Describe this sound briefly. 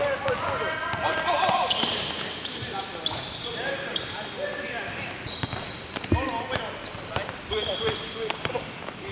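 Basketballs bouncing on a gym floor in a pickup game, sharp repeated thuds scattered irregularly, with players' voices and calls in the hall.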